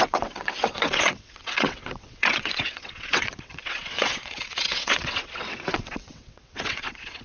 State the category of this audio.
Soundscapes > Other